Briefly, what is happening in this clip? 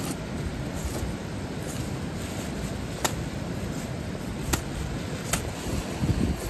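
Butcher's knife cutting along a raw lamb carcass on plastic sheeting.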